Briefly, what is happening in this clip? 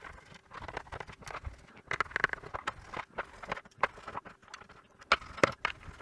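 Phillips screws being taken out of a cordless Bosch reciprocating saw's plastic housing: irregular small clicks and knocks of the screws, tool and plastic shell being handled.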